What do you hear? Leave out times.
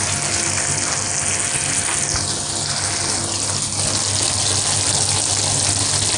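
Bangus (milkfish) steaks in soy-lemon sauce sizzling steadily in a frying pan on a gas stove.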